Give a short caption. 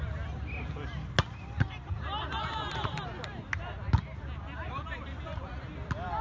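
Outdoor volleyball rally on grass: sharp smacks of the ball being hit, and players calling and shouting. A few short, shrill, whistle-like tones cut through, over a steady low rumble.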